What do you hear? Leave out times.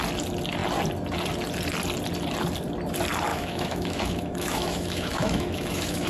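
Elbow macaroni being stirred into a thick cheese and cream sauce: faint wet squishing, with a few light knocks.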